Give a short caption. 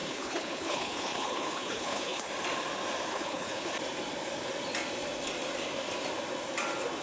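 Hawker-stall cooking clatter: many quick clanks and clinks of metal utensils over a steady loud rushing noise.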